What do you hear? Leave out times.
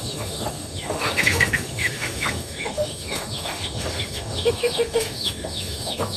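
Chickens clucking and peeping in a farmyard: a steady stream of short, high, falling chirps.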